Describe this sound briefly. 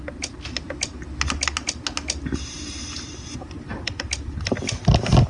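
Laptop touchpad buttons clicking in quick, irregular runs of light clicks.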